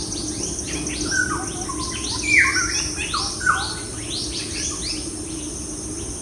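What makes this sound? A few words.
bird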